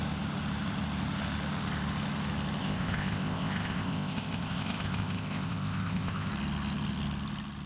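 Britten-Norman Islander twin-propeller aircraft taxiing, its engine and propellers running with a steady low note that fades out near the end.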